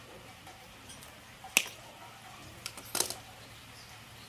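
A few sharp metallic clicks and clinks from a pocket chainsaw's steel chain being handled with pliers. There is one loud click about two seconds in and a short cluster of clinks about a second later.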